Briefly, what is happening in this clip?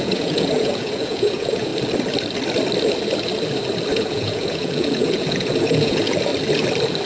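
Steady, muffled underwater bubbling and water noise, continuous with small flickers in level, as air bubbles stream up in the water.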